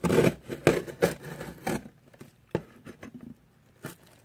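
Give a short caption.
Cardboard shipping box being cut and torn open by hand.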